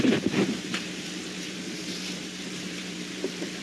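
Room tone: a steady low hum over faint hiss, with a few brief, short sounds in the first second.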